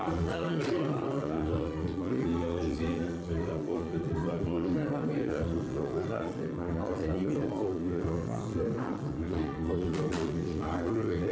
gildenstübchen - gildenstübchen, hamm-isenbeck
gildenstübchen, hamm-isenbeck
Hamm, Deutschland, 16 January 2010, ~21:00